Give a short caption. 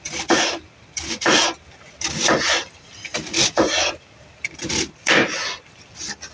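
Kitchen knife chopping an onion on a plastic cutting board.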